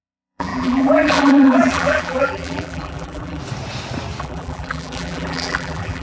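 Young black cattle mooing: one long low moo about a second in, followed by a couple of shorter calls.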